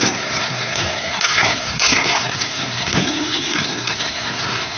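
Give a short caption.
Shrimp cooking in a rice cooker's inner pot, sizzling steadily.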